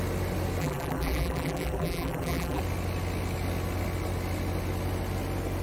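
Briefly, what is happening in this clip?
Tractor-driven wheat thresher running steadily under load, the New Holland Dabung 85 tractor's engine humming beneath the noise of the thresher's belts, drum and chaff blower.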